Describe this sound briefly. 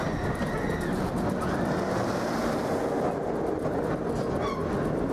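Steam train running, with a steady rumble and clickety-clack of the wheels on the rails.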